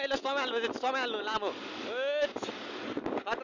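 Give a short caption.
A man's voice talking almost continuously over steady wind and traffic noise from riding along a road.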